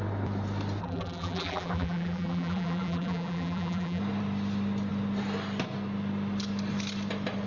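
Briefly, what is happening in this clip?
Electric oven running with a steady low hum from its motor and fan, with scattered small clicks and ticks over it.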